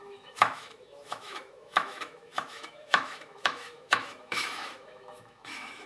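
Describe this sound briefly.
Kitchen knife slicing and dicing a tomato on a wooden cutting board.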